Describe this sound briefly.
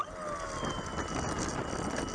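RC airplane's motor and propeller heard from on board over rushing wind.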